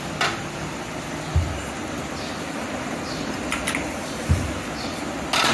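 Serving clatter: a long metal ladle knocking against a clay pot and ceramic bowls, making a few sharp clinks (a quick pair midway and the loudest near the end) with dull low thumps between them, over a steady background hum.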